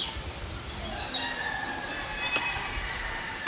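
A bird calls in the background, one drawn-out call that rises and falls, with a few faint high chirps. Near the end there is one short, sharp rustle or tap.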